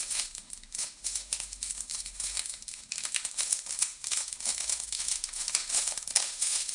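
Plastic shrink-wrap film crinkling as it is peeled and pulled off a CD jewel case: a dense, irregular run of crackles.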